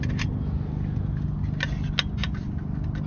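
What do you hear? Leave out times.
An aluminium caliper cover being fitted by hand over a six-piston Brembo brake caliper: scattered scrapes and light metallic clicks and clinks as the cover and its small retainer clip hardware are worked into place.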